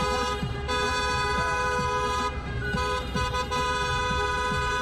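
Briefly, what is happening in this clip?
Car horns held down in long, steady blasts with a few short breaks: celebratory honking from a wedding car convoy, over the low rumble of the cars driving.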